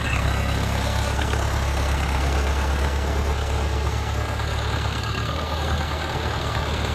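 Kubota DC70 rice combine harvester's diesel engine running steadily, a loud deep drone.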